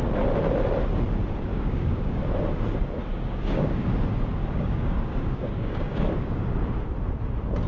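Heavy wind rush over the microphone of a motorcycle at highway speed, with the Yamaha MT-15's single-cylinder engine running steadily underneath.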